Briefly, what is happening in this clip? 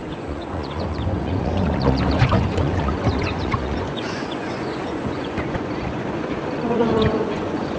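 Wildlife ambience at a carcass by the water: buzzing insects and short bird chirps over a steady background.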